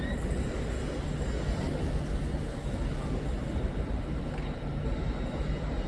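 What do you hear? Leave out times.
Steady low rumble of a train running in a station, with a faint steady hum over it and no distinct knocks or horns.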